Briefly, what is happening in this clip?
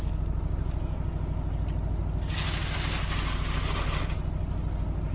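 Plastic wrapping crinkling as bedding is pulled out and handled, in two spells.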